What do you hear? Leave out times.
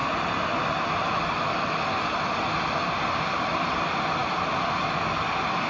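Handheld gas torch burning with a steady, loud rush of flame.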